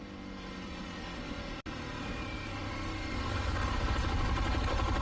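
A motor vehicle engine running and growing steadily louder, with a brief dropout about two seconds in.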